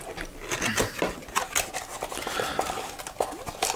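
Cardboard rustling and scraping as a small card box is handled and its inner tray slid out of its sleeve, with scattered light taps and clicks.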